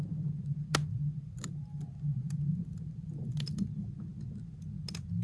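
Thawing lake ice in spring clicking and tinkling as the ice lets go: a handful of sharp, irregular clicks, the sharpest about half a second in and a small cluster around three and a half seconds in, over a steady low hum.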